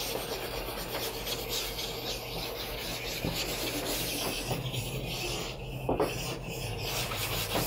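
A pale stick rubbed in short, faint strokes over paper covered in chalk pastel, with one brief louder sound about five and a half seconds in.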